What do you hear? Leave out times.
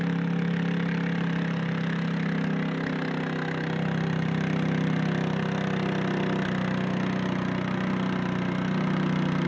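Garden tractor engine running hard under steady load as it pulls a weight-transfer sled, growing steadily louder as it comes closer. Its pitch holds mostly even, wavering a little in the later part of the pull.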